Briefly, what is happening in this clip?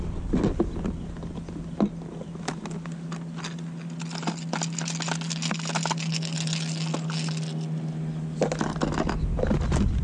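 Plastic tackle box of fishing lures being handled: irregular clicks and rattles of hard plastic lures and the box.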